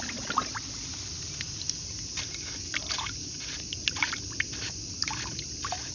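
Hand twisting the screw cap off a rice paddy's underdrain outlet pipe, with small scraping clicks throughout. Water starts to trickle and gurgle out as the paddy begins to drain.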